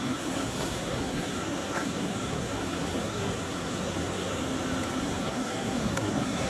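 Stationary electric train idling: a steady hum from its air-conditioning and auxiliary equipment, with a thin constant whine over it.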